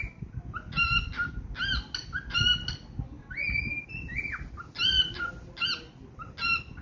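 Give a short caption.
A cockatiel singing: a long, unbroken run of short chirped whistles and arching, slurred whistles, repeated over and over.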